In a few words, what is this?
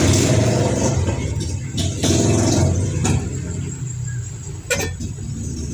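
engine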